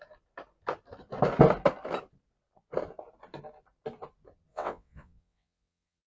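Miniature figures and their packaging being handled and rummaged through: a run of short clicks, knocks and rattles, the busiest about a second in, then the sound cuts off suddenly about four and a half seconds in.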